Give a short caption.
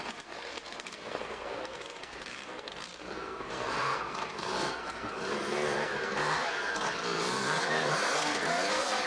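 Off-road motorcycle engines revving up and down as dirt bikes ride past one after another, the pitch rising and falling again and again as the riders work the throttle through the trail.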